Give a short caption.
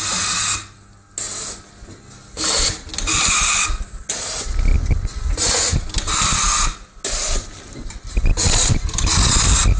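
C60 pyramid inner-and-outer bag packing machine running through its cycle.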